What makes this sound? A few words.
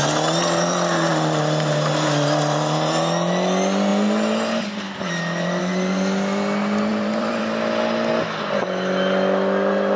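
rally car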